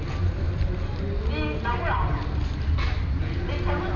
Zhongshan Park, Luodong Township - Story House
Story House, in the Park
Yilan County, Taiwan, 27 July 2014, 19:53